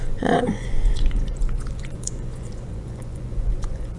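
Chopsticks stirring and lifting sticky, sauce-coated black bean noodles in a plastic takeout bowl, with small wet clicks and a few low thumps about a second in. A short hum of the voice comes about half a second in.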